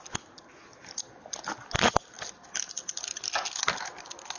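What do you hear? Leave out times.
Steel handcuffs handled in the hands.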